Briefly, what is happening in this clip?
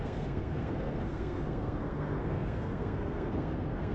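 A vehicle engine running while moving, over steady wind and road rumble on the microphone.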